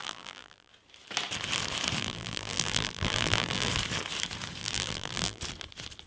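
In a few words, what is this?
fabric crinkling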